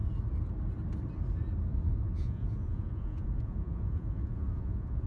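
Steady low rumble of road and engine noise heard inside the cabin of a moving car.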